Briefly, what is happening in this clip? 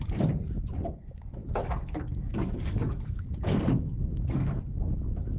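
Water from a plastic bottle poured over a hand and splattering onto the surface beside an aluminium jon boat, with small waves slapping the hull and wind rumbling on the microphone.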